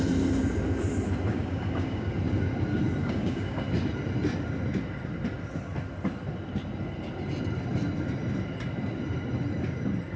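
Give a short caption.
Diesel-hauled passenger train approaching and passing at speed.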